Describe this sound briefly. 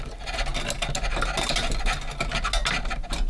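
Pliers gripping and working at the small metal spool housing of a 1971 Nintendo Ultra Scope periscope toy to prise it open, giving many irregular small clicks and scrapes of metal on metal and plastic.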